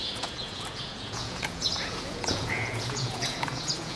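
Small birds chirping repeatedly over a low outdoor rumble, with the sharp clicks of footsteps on hard pavement.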